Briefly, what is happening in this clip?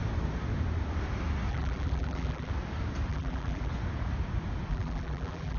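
Steady road traffic noise: a low, uneven rumble of passing vehicles under a constant hiss.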